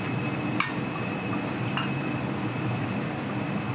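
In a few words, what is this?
kitchenware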